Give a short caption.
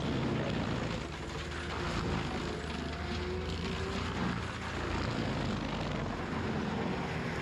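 Brush-clearing machine working brush piles.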